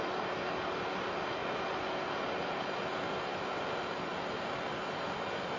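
Metal lathe running, its chuck spinning a tube while the cutting tool turns it, a steady mechanical noise with a faint high whine that grows stronger about halfway through.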